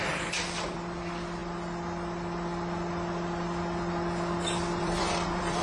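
Aircraft wheel brake burning on a brake dynamometer after a high-energy stop test: a steady machine hum with a higher tone above it over a noisy hiss, a sharp click about half a second in, and a few faint crackles near the end.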